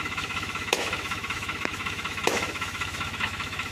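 Tractor's diesel engine running steadily while it works a crane boom moving a log, with four sharp knocks or clanks at uneven intervals over the engine.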